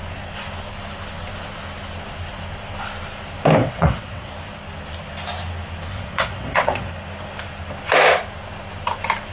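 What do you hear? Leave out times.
A few scattered clicks and knocks.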